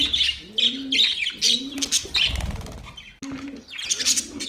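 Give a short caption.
A flock of budgerigars chattering and warbling almost without pause, in quick high chirps with a few short breaks.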